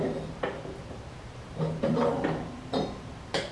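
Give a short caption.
Worn rubber deck belt being pulled off the pulleys of a Craftsman LT1000 mower deck by hand, a tight fit: irregular light clicks and knocks of belt, pulleys and metal deck being handled.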